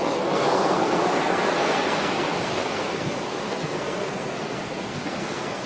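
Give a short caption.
Sea surf.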